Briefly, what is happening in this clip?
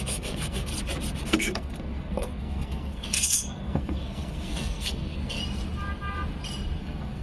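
Hacksaw blade sawing through a plastic PVC water pipe in rapid, even back-and-forth strokes.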